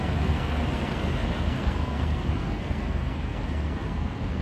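Steady traffic noise from a wet city street, tyres hissing on wet asphalt, over a low rumble.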